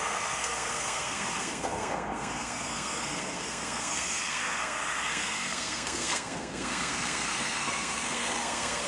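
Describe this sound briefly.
CNC laser cutting machine cutting sheet steel: a loud, steady hiss from the cutting head as it throws sparks.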